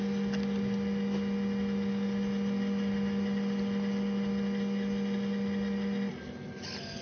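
Self-service hot chocolate machine dispensing into a paper cup, its motor humming steadily on one low tone, cutting off about six seconds in, followed by a brief hiss near the end.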